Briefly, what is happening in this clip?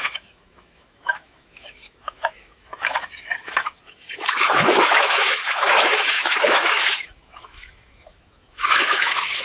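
Dry sticks and brushwood snapping and rustling as they are broken by hand and piled for a fire.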